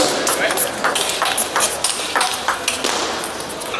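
Table tennis rally: the celluloid ball clicking sharply off the players' rubber-covered bats and the table in quick alternation, about three clicks a second.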